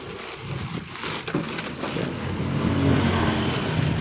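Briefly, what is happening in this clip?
Clear plastic bag crinkling and rustling as it is pulled off a new audio mixer, over a steady low engine hum.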